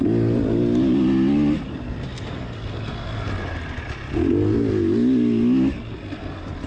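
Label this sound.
dirt bike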